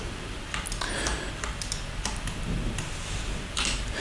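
A few faint, scattered clicks of a computer mouse and keyboard against near silence, as faces are selected and edited on screen.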